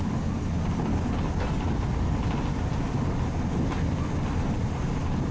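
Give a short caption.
Interior running sound of a 1995 Nissan Diesel RM route bus.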